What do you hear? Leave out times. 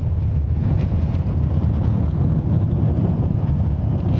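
Steady low rumble of a moving public-transport vehicle heard from inside the passenger cabin, with a few faint clicks and rattles.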